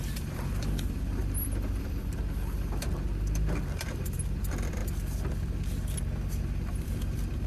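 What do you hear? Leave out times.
1997 Land Rover Defender 90's V8 engine running at low speed, heard from inside the cab, its pitch stepping up and down as the truck creeps over rough dirt, with scattered clicks and rattles.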